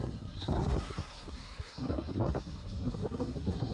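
Funtech 1:18 electric RC truck driving over a gravel driveway: a faint, steady high motor whine under loud, irregular rushing surges of noise that come and go about once a second.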